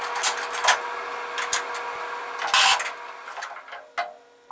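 Steel brackets, bolts and spacers clinking, knocking and scraping against a plywood buck as it is fitted to the car body. Several sharp clicks come first, then a longer scrape a little under three seconds in, and fewer, fainter clicks toward the end.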